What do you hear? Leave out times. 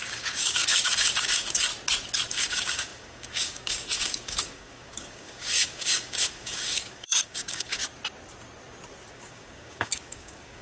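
Gloved hands handling and working thin sheet liner pieces on a workbench: short stretches of rasping, rustling noise mixed with sharp clicks and taps.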